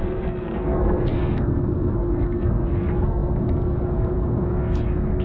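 Wind buffeting the microphone, a steady low rumble, with a faint steady hum running underneath.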